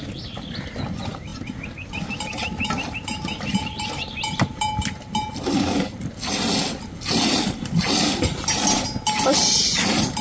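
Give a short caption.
A goat being milked by hand into a metal pot.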